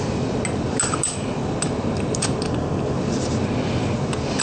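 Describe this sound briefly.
Steel rebar coupler parts clinking as they are handled and threaded together: a few sharp metallic clicks.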